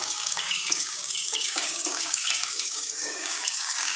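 Boiled baby potatoes shallow-frying in hot oil in a nonstick kadai: a steady sizzle with fine crackling.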